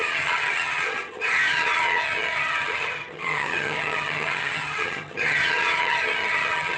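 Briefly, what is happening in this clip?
Large-format inkjet printer printing a banner: the print-head carriage sweeps across the media with a whine that falls in pitch and a steady tone.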